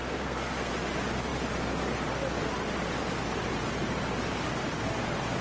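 Floodwater rushing and splashing steadily as a vehicle wades through it, a loud continuous wash of water noise. A low hum underneath fades out near the end.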